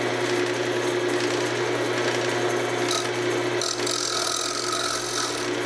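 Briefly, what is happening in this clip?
Wood lathe running with a steady motor hum while a turning tool cuts and scrapes the spinning zebrawood horn blank.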